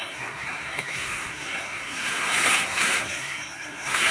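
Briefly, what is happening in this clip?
A steady low engine hum under scattered sharp metallic clicks and clinks of hand tools, with a few short hissing swells.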